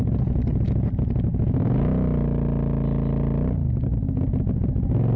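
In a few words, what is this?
motorcycle engine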